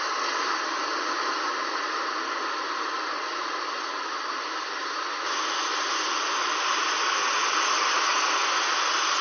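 A steady hissing noise that becomes brighter and a little louder about five and a half seconds in.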